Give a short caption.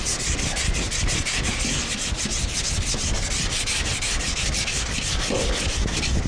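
Hand sanding primer on a car fender with a small sanding pad: fast, continuous back-and-forth scratchy strokes, rubbing off the guide coat to show up low spots and scratches.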